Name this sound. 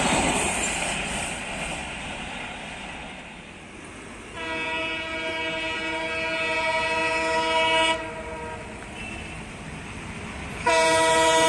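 locomotive horn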